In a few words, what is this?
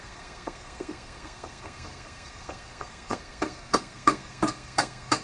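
hammer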